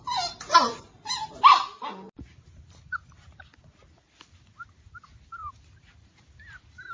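Puppies yelping and whining: a burst of loud, high yelps for about the first two seconds, then a string of short, faint falling squeaks and whimpers.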